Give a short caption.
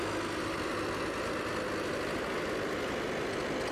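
Vintage tractor engines running steadily as the machines drive slowly past.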